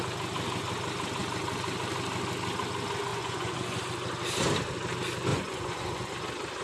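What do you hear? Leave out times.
Isuzu Panther Box pickup's diesel engine idling steadily.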